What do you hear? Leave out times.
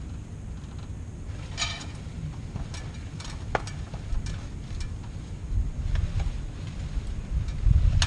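Hand-trimming of a palm tree: scattered snaps and clicks of the cutting tool and rustling of fronds.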